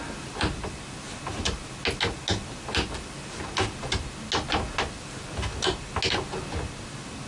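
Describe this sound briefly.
A hex key turning a threaded insert nut into a hole in pallet wood by hand: small, irregular metallic clicks and ticks as the key bites, turns and is reset in the insert.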